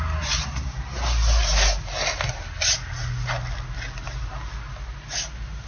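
Husky shuffling on a laminate floor and pushing at the gap under a cabinet: a handful of short scrapes and rustles, with a low rumble about a second in that is the loudest part.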